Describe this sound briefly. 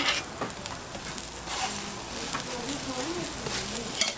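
Burger patties sizzling on a flat steel griddle, with metal tongs and a spatula scraping and clicking against the plate as the patties are turned.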